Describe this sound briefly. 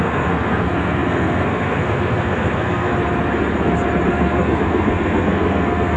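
Ship's engine-room machinery running: a loud, steady din with a few faint constant whines in it.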